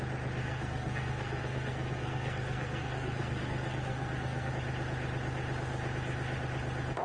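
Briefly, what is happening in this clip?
Kioti CK30 compact tractor's three-cylinder diesel engine idling steadily, with about ten short sharp knocks scattered through, from work on the wall framing.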